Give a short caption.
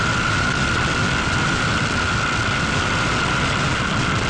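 Motorcycle engine running at steady road speed with a steady high whine that drifts slightly in pitch. Heavy wind and road noise on the bike-mounted camera's microphone.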